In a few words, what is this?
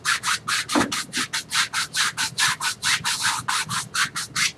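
paintbrush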